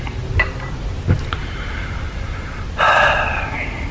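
A few faint metal clicks and knocks from a ratchet being handled and set down, then about three seconds in a loud breathy exhale that fades over most of a second.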